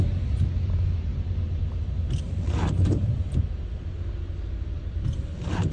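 Steady low road rumble inside a car driving on a rain-soaked road, with the windscreen wiper swishing across the wet glass about every three seconds.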